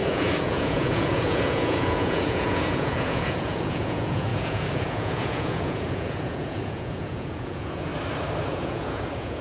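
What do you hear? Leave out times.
Rolls-Royce Trent 892 turbofans of a Boeing 777-300 on final approach and landing.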